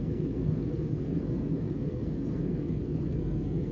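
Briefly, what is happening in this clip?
Steady low rumble of an airliner cabin in cruise flight, jet engine and airflow noise heard from a window seat over the wing.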